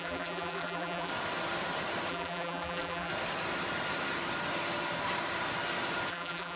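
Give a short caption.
Van Dam 520 six-colour round cup printing machine running: a steady mechanical whir with a few steady high whining tones over it.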